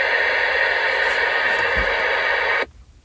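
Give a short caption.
Cobra 19 Ultra III CB radio on channel 19 putting out a steady hiss of open-squelch static from its speaker, the squelch open and the busy light lit.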